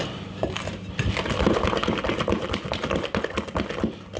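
Wooden spoon beating sponge cake batter in a glass mixing bowl: a quick, irregular run of taps and clicks of the spoon against the glass.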